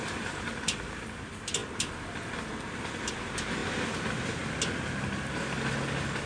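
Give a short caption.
Steady hum of city traffic.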